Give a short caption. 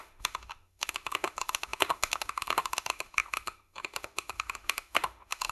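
Continuous typing on a KBD75v2 aluminium-case mechanical keyboard with lubed Fekker Panda tactile switches (Holy Panda clones) and PBT keycaps: rapid keystroke clacks with a few brief pauses.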